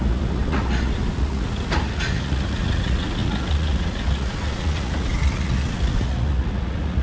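Steady rumble of road traffic, with a few short clicks about a half and two seconds in.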